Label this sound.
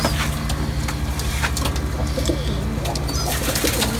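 pigeon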